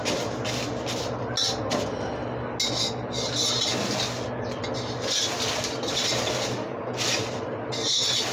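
Metal spatula stirring and scraping dry bay leaves being roasted in a wide kadhai: uneven rasping, rustling strokes about once a second, over a steady low hum.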